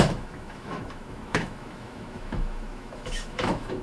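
A door being opened a little by hand: a few separate knocks and clicks from the door and its hardware, the loudest just after the start, then smaller ones about one and a half seconds in, near two and a half seconds, and a short cluster after three seconds.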